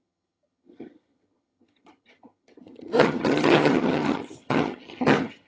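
A rider falling off a child's plastic ride-on toy motorbike: a few light knocks, then a loud clatter and thuds of the toy and a body hitting the floor, from about halfway through, with two sharp knocks near the end.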